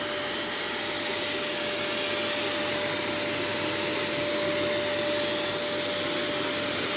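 Electric cold fogger spraying insecticide mist: its blower runs steadily with a constant whine, the sound of fogging furniture against bedbugs.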